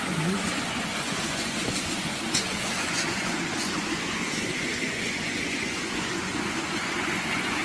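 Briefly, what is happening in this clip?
Small mountain stream running steadily, water trickling and splashing between rocks in little cascades.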